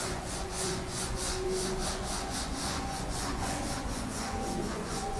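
Whiteboard eraser wiping a whiteboard in quick back-and-forth strokes, about four a second, faint and scratchy.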